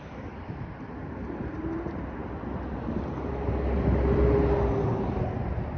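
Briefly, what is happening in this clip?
Road traffic heard from a moving electric scooter: a steady rush of wind and road noise, with several louder rumbling swells as vehicles go by.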